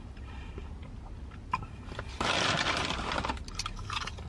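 Foil crisp packet crinkling loudly for about a second as a hand reaches in, then short crunches as a potato crisp is bitten and chewed.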